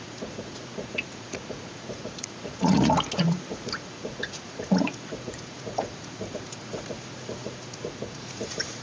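Gas from fermentation bubbling out of blow-off tubes from glass carboys into a pitcher of liquid: faint scattered pops and gurgles, with a louder glug a little over two and a half seconds in and a smaller one about four and a half seconds in. The bubbling is the sign of active fermentation giving off carbon dioxide.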